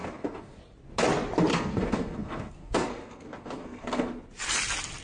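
A sharp knock followed by a short clatter about a second in, another sharp knock about two seconds later, and a brief hissing rustle near the end.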